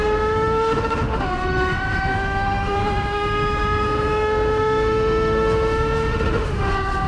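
Honda CB600F Hornet's inline-four running hard through a 4-into-1 open exhaust, its pitch climbing steadily under acceleration and dropping sharply twice as the rider shifts up a gear, about one and a half seconds in and near seven seconds. Wind rush on the helmet microphone sits underneath.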